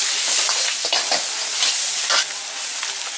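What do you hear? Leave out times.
Egg, onion and bean sprouts sizzling in hot oil in a wok.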